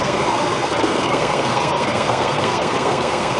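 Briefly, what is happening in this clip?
A small rocky mountain stream trickling and splashing over mossy stones.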